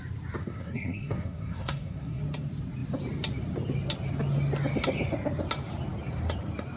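Hens pecking food from a stainless steel bowl, their beaks striking the metal in sharp, irregular clicks, while small birds chirp in short high notes over a low steady hum. The sound cuts off suddenly near the end.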